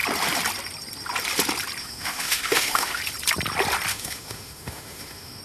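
Shallow lagoon water splashing and sloshing in irregular bursts as a person wades through it carrying a hand sieve, with water dripping off the sieve. The splashing dies down about four and a half seconds in.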